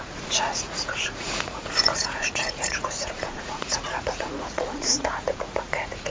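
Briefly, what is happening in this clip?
A woman talking quietly in a whisper.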